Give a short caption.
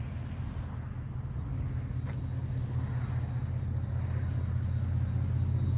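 2008 Ford F-150's 5.4-litre Triton V8 breathing through a Flowmaster FlowFX single-in, dual-out muffler with 2.25-inch side-exit tailpipes. It idles steadily.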